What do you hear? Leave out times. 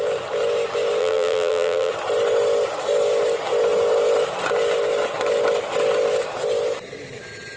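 High electric whine of the small geared motors in radio-controlled toy construction vehicles.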